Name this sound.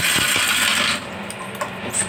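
mixer grinder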